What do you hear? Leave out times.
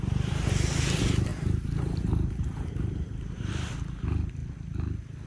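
Blue British shorthair cat purring close to the microphone, a steady low pulsing rumble.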